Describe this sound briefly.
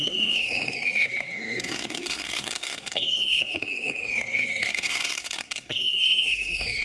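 Fireworks firing whistling shots.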